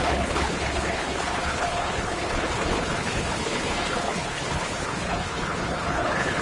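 Steady rushing hiss of ocean surf, with a faint high tone coming and going beneath it; the hiss drops away at the very end.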